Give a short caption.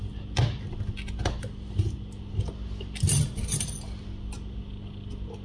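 Small clicks and taps of a thin metal shield plate being fitted and pressed down onto a smartphone's circuit board.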